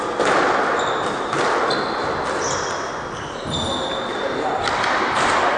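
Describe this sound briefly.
Squash rally.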